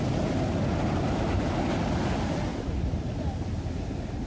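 Surf: waves breaking and washing up the beach, loudest over the first three seconds and easing after, with wind buffeting the microphone.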